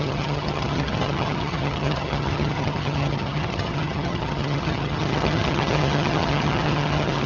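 Steady rain pattering on the van's windshield, heard from inside the van.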